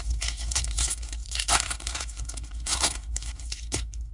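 Plastic wrapper of a trading-card pack being torn open and crinkled by hand, in several irregular rustling bursts.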